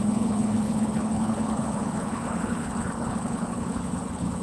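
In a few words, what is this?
vehicle engine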